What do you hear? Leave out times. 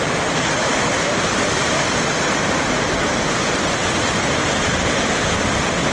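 Ocean surf: waves breaking along a rocky point, a steady, even wash of noise with no distinct crashes standing out.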